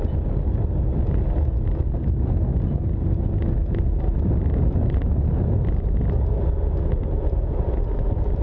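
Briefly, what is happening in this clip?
Motorcycle running steadily at road speed, its engine and road noise mixed with wind buffeting the bike-mounted microphone.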